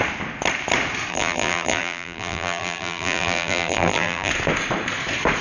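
Paintball marker shots: about six sharp pops in quick succession in the first two seconds, a pair about four seconds in, then a few scattered single shots.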